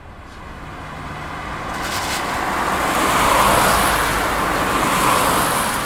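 Road vehicle on a wet street: the hiss of tyres and engine swells to a peak a few seconds in, then fades away.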